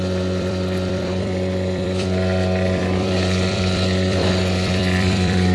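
Mercury 5 hp outboard motor running steadily at speed, pushing the inflatable boat at about 30 km/h downstream; a constant engine drone that grows slightly louder about halfway through.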